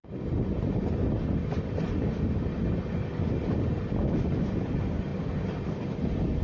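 Indian Railways passenger train running at speed, heard from an open coach doorway: a steady, heavy rumble of the wheels on the track. The sound breaks off sharply for a moment just after the start and again near the end.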